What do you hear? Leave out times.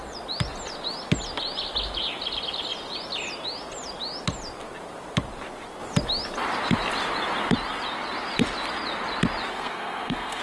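A homemade axe chopping through strips of raw beef onto a wooden log, cutting the meat for jerky.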